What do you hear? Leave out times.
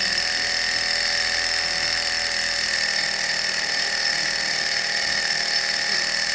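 Small hot-air Stirling engines running steadily, a continuous mechanical whir with a constant high whine.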